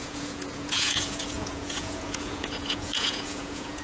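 Brief rustles of leaves and plants being brushed, twice, with a few light clicks, as someone moves through dense garden vegetation; a faint steady hum runs underneath.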